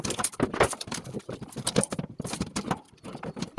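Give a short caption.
Irregular clicks, knocks and light rattles of a wire pull-out basket being handled and fitted into a kitchen cabinet.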